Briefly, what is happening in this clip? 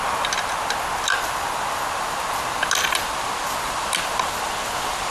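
A handful of separate light clicks and taps.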